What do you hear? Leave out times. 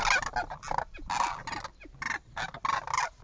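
A flock of demoiselle cranes calling, many short calls overlapping and following one another in quick succession.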